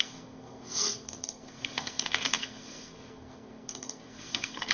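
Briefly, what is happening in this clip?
Typing on a computer keyboard: several short flurries of keystrokes with pauses between them, over a faint steady hum.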